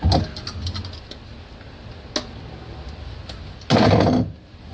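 Hands handling a tube of threadlocker and a spark plug: a knock and a few light clicks, a single sharp click about two seconds later, then a loud, brief rustling scrape near the end.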